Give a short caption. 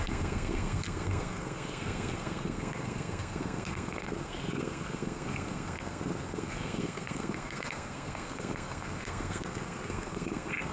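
Domestic cat purring steadily, with scattered small sharp clicks as it licks and mouths a rubber grooming brush.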